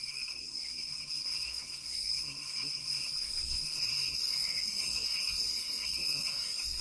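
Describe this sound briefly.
Crickets chirping in a steady night chorus.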